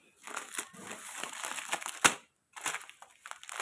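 Plastic grocery packets crinkling as they are handled and picked up, with one sharp tap a little over two seconds in.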